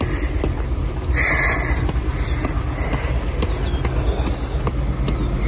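Footsteps and shoe scuffs on stone steps during a climb, as irregular clicks and short scraping bursts, over a steady low wind rumble on the microphone.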